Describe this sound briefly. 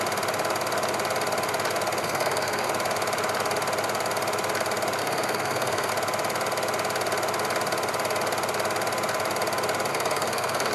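Super 8 cine projector running steadily, its mechanism giving an even mechanical whirr with a faint constant hum, unchanged throughout.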